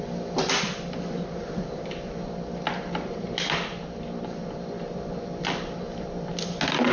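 Scattered light clicks and rustles of a coiled speaker wiring harness being handled and unwound, its plastic connectors and cable tapping together, with a quick run of clicks near the end.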